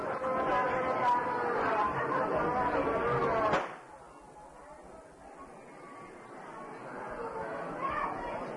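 Crowd of men's voices, many speaking at once. It is loud at first, cuts off suddenly about three and a half seconds in to a quieter murmur, and swells again near the end.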